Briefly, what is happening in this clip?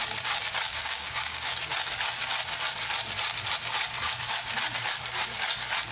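Salt grinder being twisted over the pan.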